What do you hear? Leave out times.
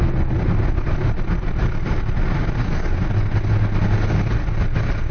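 Hyundai Sonata 2.0 GDI's four-cylinder engine and tyres heard from inside the cabin while driving, a steady low rumble.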